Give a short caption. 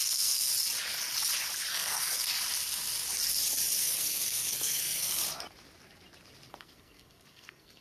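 Water spraying and splashing on a wet rug.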